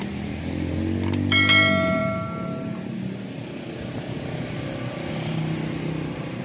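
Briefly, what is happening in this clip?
Street traffic, mostly motorcycle and car engines passing at a steady level.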